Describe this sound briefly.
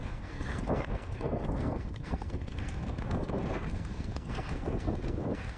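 Horses galloping on turf, hoofbeats under heavy wind buffeting the microphone.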